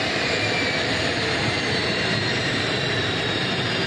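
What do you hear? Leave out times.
Twin-engine turboprop airliner's engines running on the apron.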